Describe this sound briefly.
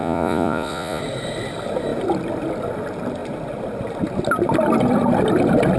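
Scuba diver breathing through a regulator underwater.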